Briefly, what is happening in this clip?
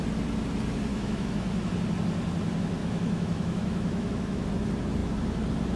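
Motor vehicle engine running steadily at low speed with road noise, a low hum that shifts a little in pitch as it keeps pace behind climbing road cyclists.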